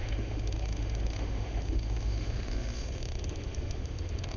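A steady low rumble, with faint, fast ticking from a spinning reel being cranked as a hooked bass is reeled in on light line.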